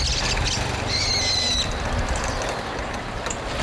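Birds chirping over faint outdoor background noise, with one longer steady call about a second in.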